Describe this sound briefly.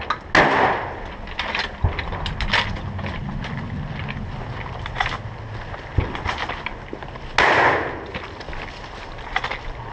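Gunshots fired one at a time at an uneven pace, each a sharp crack with a short echo.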